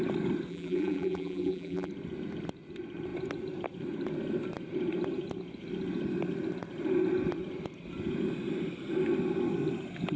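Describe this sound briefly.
Muffled underwater noise heard through a submerged camera: water moving and gurgling around it, swelling and fading unevenly, with a few faint ticks.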